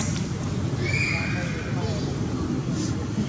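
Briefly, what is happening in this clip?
Short, high-pitched animal calls over a steady low outdoor rumble.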